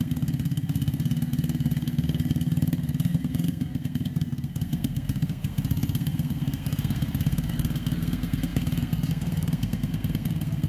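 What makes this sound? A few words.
motorcycle engine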